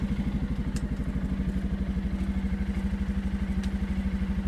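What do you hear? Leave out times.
Arctic Cat 700 EFI ATV's Suzuki-built single-cylinder engine idling with a steady, even pulse, with a few light clicks from handling the plastic battery box. The failing voltage regulator is overcharging the battery at this idle, which the dash shows as a VOLT warning.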